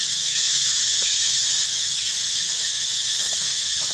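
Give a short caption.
Steady high-pitched hiss-like drone with a low hum underneath, unchanging throughout.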